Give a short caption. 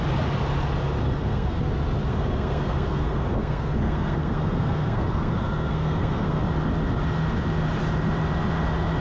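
Motorcycle riding along a busy road.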